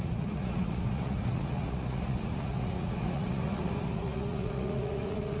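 Highway driving noise heard from inside a car's cabin: the engine and tyres running steadily at speed. A faint, slightly rising tone comes in about three seconds in and fades out shortly before the end.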